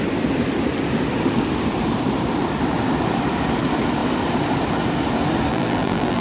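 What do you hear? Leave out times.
Mountain creek water running and splashing over rocks in small cascades: a steady rush.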